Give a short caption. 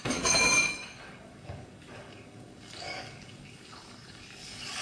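Beaten egg sizzling in hot oil in a wok.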